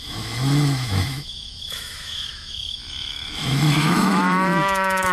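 Cow mooing: a short low moo about half a second in, then a longer, louder moo near the end that rises and falls in pitch.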